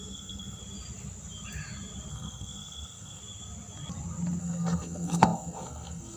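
Cardboard phone box being handled and its sealed flap picked open by fingers, with scraping and rustling that build up about two-thirds of the way in and a sharp click near the end. Before that, only a steady high-pitched whine and low hum are heard.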